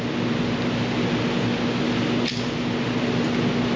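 Steady hum of an indoor shooting range's ventilation, with one sharp click about two and a half seconds in.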